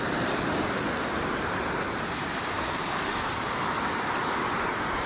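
Surf washing onto the beach: a loud, steady rushing noise with no break.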